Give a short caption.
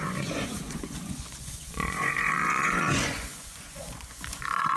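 African buffalo bellowing in distress under attack by lions.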